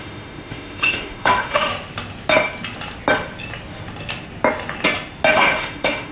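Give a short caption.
A slotted metal spatula scraping and knocking against a non-stick frying pan and a stainless-steel plate as fried potato sticks are pushed off: about a dozen short, irregular scrapes and clinks, some with a brief metallic ring.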